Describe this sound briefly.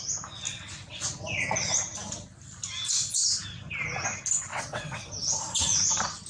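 High-pitched animal calls: many short chirps and squeaky notes, several sliding downward in pitch.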